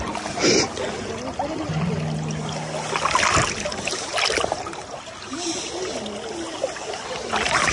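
Shallow creek water running and trickling, with several brief splashes and gurgles as a collapsible plastic water bag is held in the current and filled.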